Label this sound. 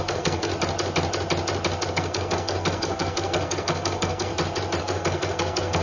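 embroidery machine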